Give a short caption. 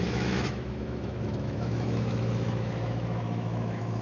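Engines of several stock cars running as the cars lap a dirt oval track.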